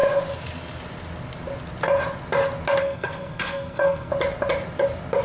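Metal spatula scraping and knocking inside a wok, about a dozen irregular strokes, each leaving the pan ringing briefly, over a steady low hiss.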